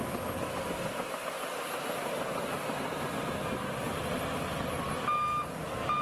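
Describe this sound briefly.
Shantui DH17C2 crawler bulldozer's diesel engine running steadily while it pushes dirt.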